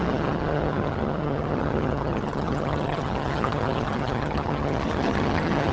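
Wind rumbling on the microphone over sea water lapping at the shore, a steady rushing noise with faint scattered ticks of water.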